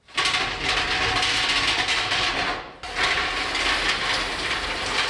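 Heavy steel sheet-metal brake dragged and scraped across a concrete floor, in two long shoves with a short pause about halfway.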